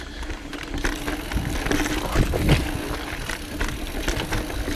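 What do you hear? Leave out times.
Mountain bike ridden fast down a dirt singletrack, heard from a camera mounted on the bike: the bike rattles and clatters over roots and rocks, with a steady low hum and rumble underneath.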